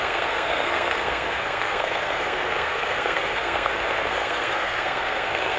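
Steady, faint hiss of a light aircraft's cockpit intercom audio feed, with a faint high whine wavering through it.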